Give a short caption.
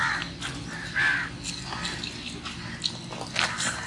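Crows cawing several times in short calls over a steady low background hum.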